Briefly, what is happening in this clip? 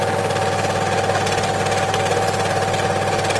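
Cine film projector running steadily, a mechanical whirr whose pitch stays the same throughout.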